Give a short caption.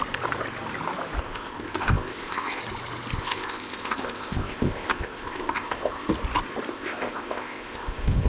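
River water splashing and trickling around a paddleboard, with many small splashes and occasional low thumps.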